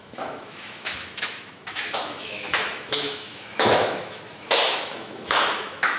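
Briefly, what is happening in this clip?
Sumo wrestlers stomping shiko on the packed-clay practice ring.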